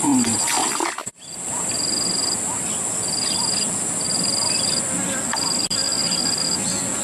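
Insects droning and trilling: a steady high-pitched drone with about six short, repeated trills over it. The sound drops out briefly about a second in.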